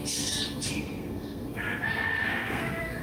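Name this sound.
rooster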